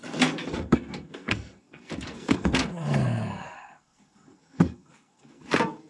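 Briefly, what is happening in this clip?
Irregular knocks, thunks and scraping of sheet metal as the Atwood 8531-III RV furnace's casing and exhaust pipe are handled and worked back into the furnace opening.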